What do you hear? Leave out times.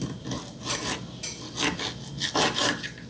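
Table knife sawing back and forth through a smoked pork steak on a wooden cutting board: a series of faint, short rasping strokes.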